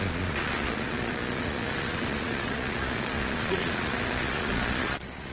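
Concrete mixer truck running steadily with a faint hum while concrete is discharged down its chute and raked out; the noise cuts off suddenly about four and a half seconds in, leaving a quieter background.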